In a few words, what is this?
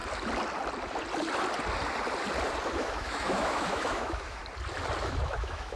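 lake waves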